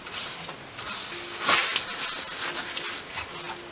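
Soft, repeated swishes of a cloth rubbing walnut oil into a wooden knife handle, then the rustle of a paper towel being handled, loudest about halfway through.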